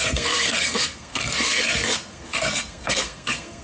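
Wire whisk stirring dry flour mixture in a plastic mixing bowl: a scratchy, rustling swish in uneven strokes, with a couple of light clicks near the end.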